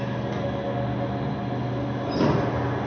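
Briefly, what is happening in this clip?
KONE elevator arriving.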